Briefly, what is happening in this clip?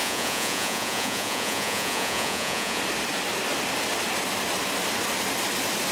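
Taiwan Railway train running past on the track.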